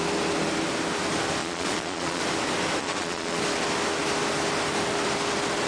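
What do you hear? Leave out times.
CNC panel-machining centre's router spindle running steadily while routing holes in a panel: a constant hum over a steady rushing noise, with a few brief dips in loudness.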